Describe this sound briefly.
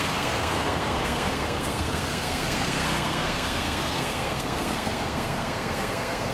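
Steady road traffic.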